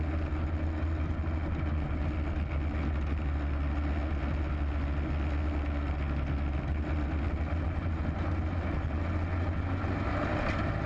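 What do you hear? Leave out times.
Dirt-track race car engine running hard under racing load, heard from the onboard camera inside the car.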